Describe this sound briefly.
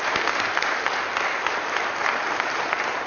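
Audience applauding, many hands clapping together.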